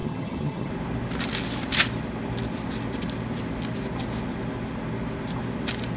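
Hand-handling sounds at a wet acrylic-poured ceramic tile, with a gloved hand working a wad of paper towel at its edge: light rustling and a handful of short clicks, the sharpest about two seconds in and a last pair near the end, over a low steady room hum.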